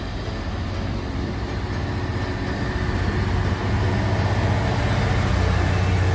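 Freightliner Class 66 diesel locomotive's two-stroke EMD V12 engine approaching and passing close by at the head of a container train. Its low engine rumble grows steadily louder, strongest from about halfway in as the locomotive draws level.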